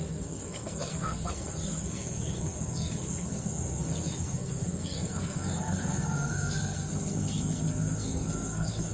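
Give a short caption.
Outdoor insect chorus: a continuous high-pitched buzz from insects, steady throughout, with many short bird chirps scattered over it and a low background rumble.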